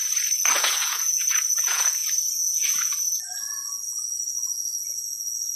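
Steady high-pitched insect drone in tropical forest, with footsteps rustling through leaf litter and undergrowth four or five times in the first three seconds; after that only the insects and a few faint chirps.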